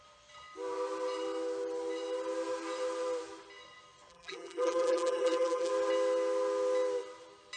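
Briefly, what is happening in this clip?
Steam locomotive whistle of several notes sounding together, blown long, long, short, long: the grade-crossing signal.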